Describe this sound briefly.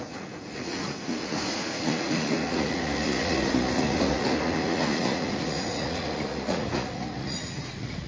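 Two-car 1200-series diesel railcar passing slowly over a level crossing.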